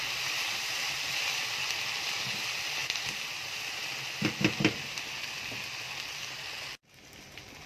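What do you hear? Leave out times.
Sliced onions with a spoonful of sugar sizzling steadily as they fry in oil in a pan, browning toward caramel.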